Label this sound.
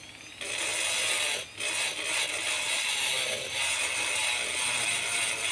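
power tool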